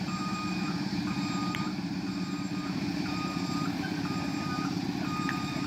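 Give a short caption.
Fire engine's diesel engine running while it backs up.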